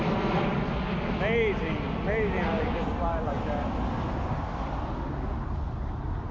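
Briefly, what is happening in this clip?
Jet airliner engines passing near the airport: a loud, steady rumble with a high whine that slowly falls in pitch.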